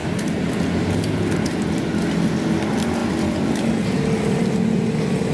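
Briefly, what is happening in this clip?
An engine running steadily: a low, even hum that holds without a break.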